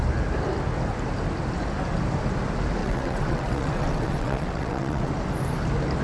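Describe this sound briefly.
Steady city street traffic noise.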